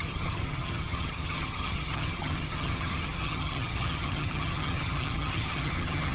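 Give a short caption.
Mountain bike rolling fast down a tarmac road: tyre rumble and wind buffeting the action camera's microphone, with small rattles and clicks from the bike.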